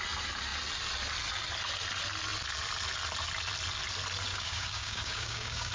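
Running water: a steady rushing hiss that eases slightly over the seconds.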